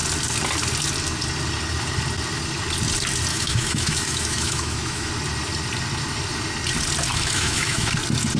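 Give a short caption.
Kitchen tap running into a sink full of soapy water while plastic stacking cups are washed by hand.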